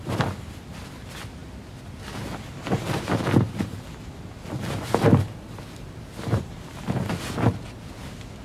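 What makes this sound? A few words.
knocks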